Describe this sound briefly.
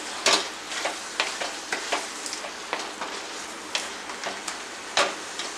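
Wooden spatula stirring thick soya chunk curry in a non-stick kadai: irregular scrapes and knocks against the pan over a steady sizzle of the masala frying in oil.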